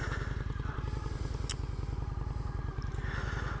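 Honda Shadow ACE 750's V-twin engine idling with a steady low, even beat. A light click comes a little before the middle.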